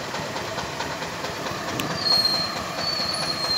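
Steady street noise with a vehicle engine idling, and a thin high squeal starting about halfway through and lasting about two seconds, falling slightly at the end.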